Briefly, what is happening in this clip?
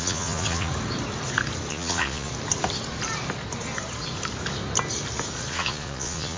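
Hands mixing seasoned raw chicken pieces in a stainless steel bowl: faint wet squishing with scattered light clicks, over a low steady background hum.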